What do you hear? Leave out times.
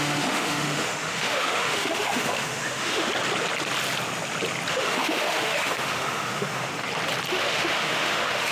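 Running water rushing and splashing, swelling and fading irregularly.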